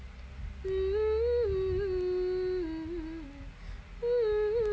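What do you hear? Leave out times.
A woman humming a tune with her lips closed, in three long phrases with short breaks between them.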